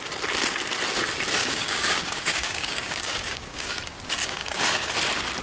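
Small wood fire crackling inside a folding steel Firebox stove: a steady run of irregular small pops and hiss. A dull low bump right at the start.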